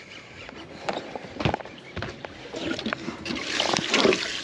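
A few scattered knocks of gear being handled on a fishing boat's deck, then water and wind noise that grows louder from about three seconds in.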